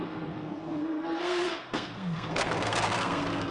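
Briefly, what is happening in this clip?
A supercar engine accelerating.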